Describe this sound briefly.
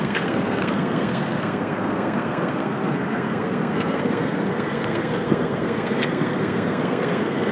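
Steady noise of a cruise ship manoeuvring slowly to dock: an even wash of ship machinery and moving air with a faint steady hum.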